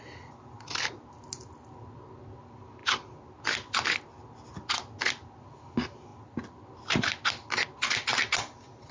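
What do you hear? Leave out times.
Sharp clicks and taps of hard plastic against a plastic gold pan, in short quick clusters with pauses between.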